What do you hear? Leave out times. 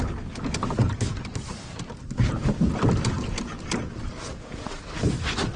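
Canoe hull scraping and knocking as it is slid off the bank into the water and climbed into.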